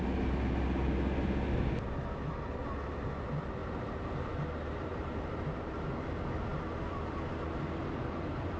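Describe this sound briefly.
Vehicle driving on a mountain road, a steady mix of engine and road noise with low wind rumble.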